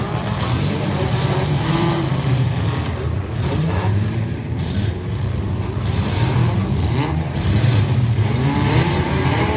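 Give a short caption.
Several compact-car engines in a demolition derby revving up and down over one another, with a few bangs of cars colliding.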